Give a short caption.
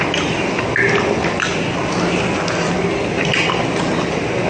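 Close-up chewing of a mouthful of rice and mutton curry, with irregular wet smacking clicks.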